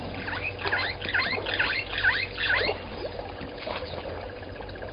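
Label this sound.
bird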